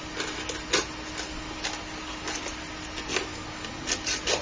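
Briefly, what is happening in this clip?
Short, irregular rasping and rubbing strokes of hand work on sandpaper at the edge of a homemade sanding disc, coming in clusters with pauses.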